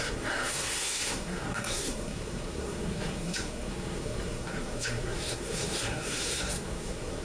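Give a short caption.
Someone eating noodles with a fork.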